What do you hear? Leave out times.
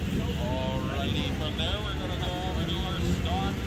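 Vintage two-stroke snowmobiles at a drag-race start: engines running.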